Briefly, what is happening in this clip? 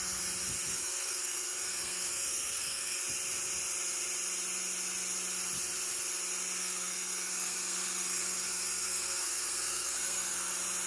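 Pressure washer running steadily: its pump humming under the hiss of the high-pressure jet spraying grime off a canoe hull.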